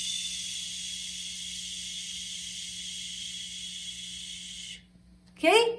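A woman exhaling in one long, steady 'shh' hiss for about five seconds, fading slightly before it stops. It is a controlled release of breath in a singing breath-support exercise, letting the airflow out evenly.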